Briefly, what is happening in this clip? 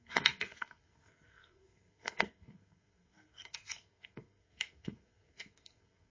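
Flat-blade screwdriver prying at the plastic housing and clips of an Opel Corsa D door lock unit: scattered clicks, scrapes and small snaps of plastic and metal.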